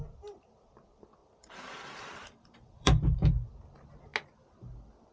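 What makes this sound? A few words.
cordless drill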